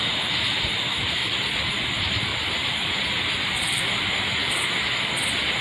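Night insect chorus of crickets trilling steadily, with short high-pitched chirps repeating a little faster than once a second from about three and a half seconds in.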